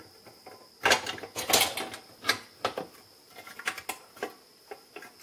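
Small clicks and knocks of a pressed-steel toy snow plow blade being handled and fitted onto the front of a toy dump truck, with a denser run of metal clatter about a second in.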